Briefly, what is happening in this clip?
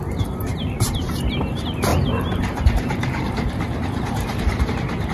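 Backyard birds chirping, with cooing, over a steady low background hiss.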